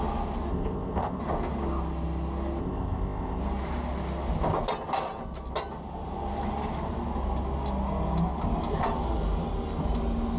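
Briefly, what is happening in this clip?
Komatsu PC160 excavator's diesel engine running steadily as the boom and bucket dredge the ditch, heard from inside the cab, with occasional short knocks from the bucket and arm.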